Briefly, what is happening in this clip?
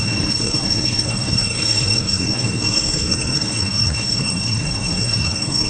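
Steady outdoor drone: a constant high-pitched insect whine over a low rumbling noise.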